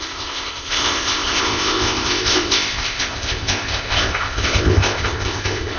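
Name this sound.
pressure washer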